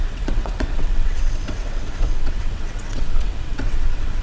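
Pen stylus tapping and scratching on a tablet screen during handwriting: a scatter of light, irregular clicks over a steady low hum.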